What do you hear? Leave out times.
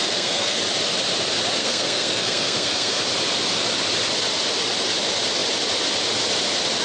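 Waterfall and churning white water rushing in a steady, dense roar.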